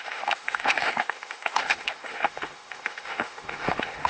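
Skis moving over snow, heard as irregular crackling clicks and crunches.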